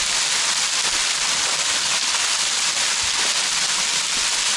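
Thin waterfall dropping off a sandstone overhang and splashing onto the ground below: a steady, even hiss of falling water.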